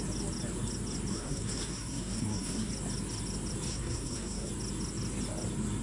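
A cricket chirping in rapid, evenly spaced pulses, over a steady low rumble.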